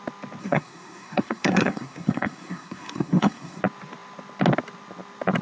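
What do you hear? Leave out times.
Computer keyboard keys and mouse buttons clicking at irregular intervals, about a dozen sharp clicks, over a faint steady electrical hum.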